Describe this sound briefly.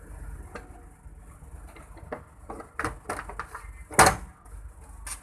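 Plastic fold-down tray table on a train seat back being handled and folded up.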